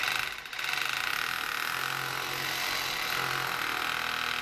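Hammer drill boring a hole into the concrete wall, running steadily at full speed.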